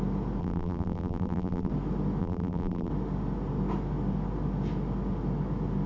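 Steady low hum with two faint ticks about a second apart in the second half.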